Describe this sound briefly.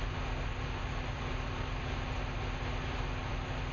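Carbureted V8 with a Lunati solid-lifter cam idling steadily and loudly, its valve lash freshly set to .014 hot, air cleaner off.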